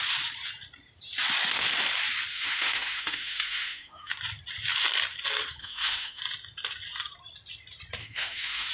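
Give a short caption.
Dry corn husks and leaves crackling and tearing as ears of field corn are husked and pulled from dry standing stalks by hand, in irregular bursts with a few sharp snaps.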